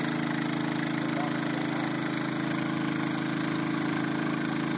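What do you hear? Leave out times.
Small gasoline engine of a portable water pump running steadily at a constant speed.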